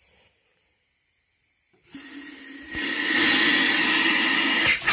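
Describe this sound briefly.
Compressed air hissing into a steam-converted piston engine.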